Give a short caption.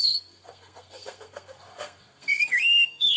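Oriental magpie-robin singing.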